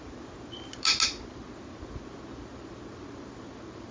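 Two sharp clicks in quick succession about a second in, from an eyeshadow palette case being handled. Otherwise faint room tone.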